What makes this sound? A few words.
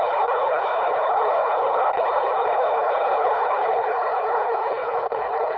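radio static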